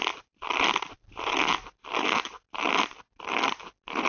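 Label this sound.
fingernail scratching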